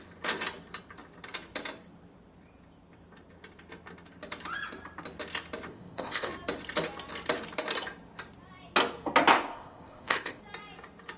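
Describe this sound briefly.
Socket ratchet wrench clicking in several bursts of rapid clicks as nuts are worked loose, with light metal clinks of the tool.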